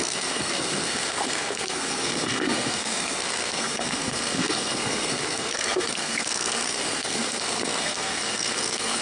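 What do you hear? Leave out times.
Underwater sound picked up by a camera in the sea: a steady hiss scattered with sharp clicks and crackles and short low blips.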